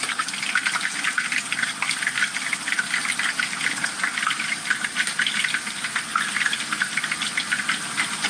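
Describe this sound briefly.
Whole dorado fish deep-frying in hot oil in a pan: a steady dense sizzle full of small crackles and pops, with a few sharper clicks.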